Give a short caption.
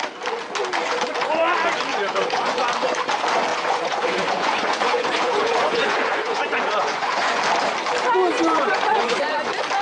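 A crowd of many people shouting and calling out at once over a constant outdoor crowd noise.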